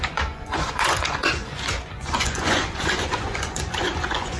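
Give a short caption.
Thin plastic grocery bags rustling and crackling as items and cardboard packaging are pulled out by hand.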